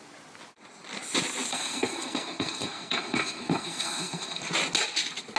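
Footsteps running on concrete paving slabs, about three quick steps a second, starting about half a second in, with a few louder, sharper slaps near the end.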